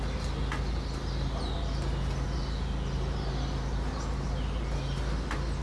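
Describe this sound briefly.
Many starlings chirping and whistling at their evening roost, with short calls that often sweep downward, over a steady low rumble of city traffic.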